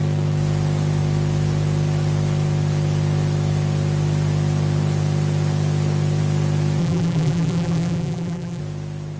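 Steady electrical hum with a low hiss on the film's soundtrack, no voices. The hum fades down over the last second or so.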